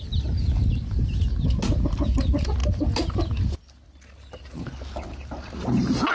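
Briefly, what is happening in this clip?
Dogs feeding.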